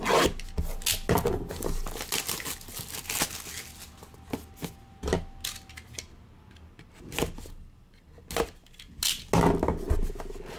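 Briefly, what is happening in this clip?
Plastic shrink wrap being torn and crinkled off sealed trading-card boxes, with the cardboard boxes knocked and handled on a table: an irregular run of sharp rips, crackles and taps.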